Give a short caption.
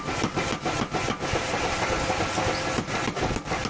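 Power hammer striking red-hot steel held in tongs on its anvil, a rapid, unbroken run of blows over the running of the hammer's drive motor.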